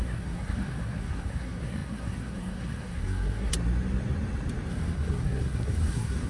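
Car engine and road rumble heard from inside the cabin, growing louder about two and a half seconds in as the car pulls away. A faint click comes shortly after.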